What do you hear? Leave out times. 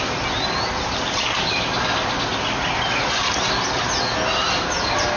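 Birds chirping in short calls over steady outdoor background noise, with a few brief sharp noises.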